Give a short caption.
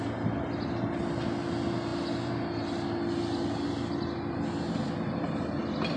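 SEPTA light-rail trolley passing through a street grade crossing: the running noise of steel wheels on rail and the car's motors, with a steady hum for most of the pass.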